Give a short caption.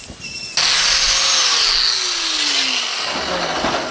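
Electric angle grinder with a wire wheel scrubbing rust off the sheet steel of a truck's lower fender, a steady whine over the scraping.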